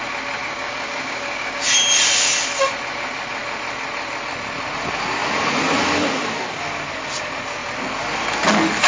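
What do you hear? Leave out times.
Heavy Taylor forklift's engine running under load while its forks come down on a car amplifier.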